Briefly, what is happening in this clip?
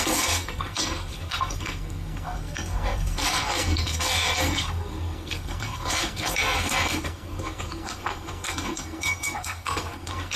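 Wooden chopsticks clicking and scraping against a ceramic bowl during eating, with several short bursts of noodles being slurped.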